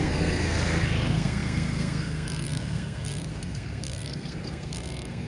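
Outdoor ambience: a steady low rumble with faint, short high chirps a few times, typical of insects.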